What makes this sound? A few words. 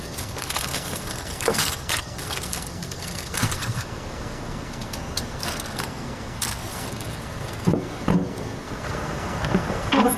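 aluminium foil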